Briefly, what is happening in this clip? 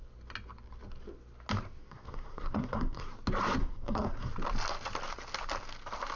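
Trading-card pack being opened and the cards handled close to the microphone.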